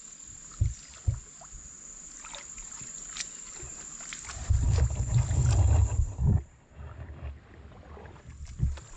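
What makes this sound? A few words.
boat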